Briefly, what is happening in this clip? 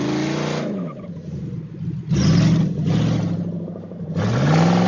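Lexus 1UZ-FE 4.0-litre V8 in a rear-wheel-drive Mitsubishi Pajero, revved up and eased off again and again while spinning doughnuts, so its pitch rises and falls in repeated sweeps. Under it runs the rushing noise of the rear wheels spinning in loose dirt.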